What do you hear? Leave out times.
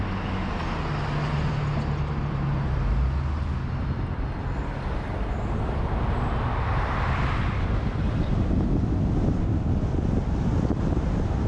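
Continuous wind and road noise from a Honda Odyssey minivan driving on a city street, picked up by a camera on its roof: tyre and engine rumble with surrounding traffic.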